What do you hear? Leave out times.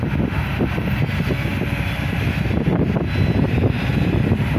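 Heavy diesel excavator engines running steadily at work, with a constant low hum.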